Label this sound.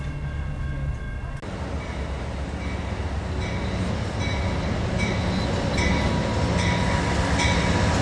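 passenger train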